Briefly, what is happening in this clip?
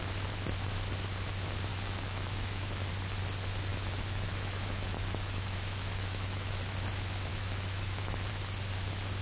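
Steady hiss and low hum of an old film soundtrack, with a few faint clicks and crackles. No narration or other sound.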